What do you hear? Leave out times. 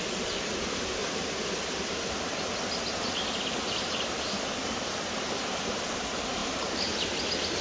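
Forest ambience.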